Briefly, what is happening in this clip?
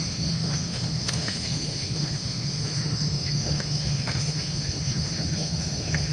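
A steady chorus of insects, a continuous high trilling with a weaker lower trill coming and going, over a low steady hum and a few faint scattered clicks.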